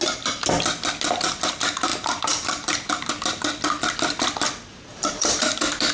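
Metal wire balloon whisk beating eggs in a plastic bowl: quick, even clicking strokes of the wires against the bowl, about six or seven a second, with a short pause about four and a half seconds in.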